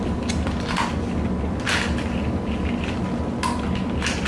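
A few short plastic clicks and crinkles, about four of them spaced a second or so apart, as a small plastic candy-dispensing toy camera is fumbled with in its paper and cardboard packaging.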